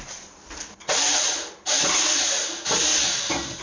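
Power drill running in three short bursts of about a second each, driving screws while a desk is assembled.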